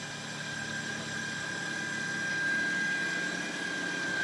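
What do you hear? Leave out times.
Farmall Cub tractor's small four-cylinder engine running steadily, with a thin steady high whine over its low hum.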